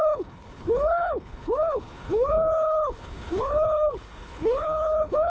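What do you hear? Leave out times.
A rider sliding down a water slide lets out one long cry.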